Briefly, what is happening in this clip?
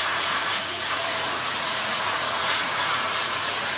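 Vacuum cleaner running steadily with a high whine over its rushing noise.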